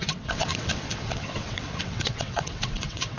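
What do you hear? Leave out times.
Wooden pestle pounding ingredients in a large wooden mortar.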